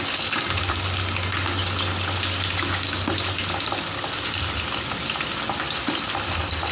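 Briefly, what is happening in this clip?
Strips of sun-dried chicken and pork jerky deep-frying in hot oil in an electric pot: a steady sizzle full of fine crackling.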